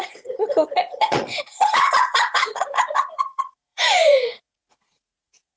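A girl laughing hard in rapid bursts, ending about four seconds in with a high-pitched squeal that falls in pitch, after which the sound cuts off.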